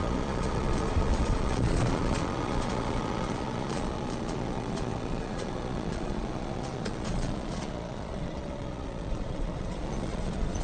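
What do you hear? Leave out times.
The Scania DSC9 diesel engine of an articulated Scania OmniCity city bus running under way.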